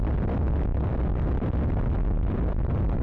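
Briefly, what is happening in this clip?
Loud, steady roar of wind and engine noise on a motorcycle-mounted camera riding at road speed, the recording overloaded and distorted.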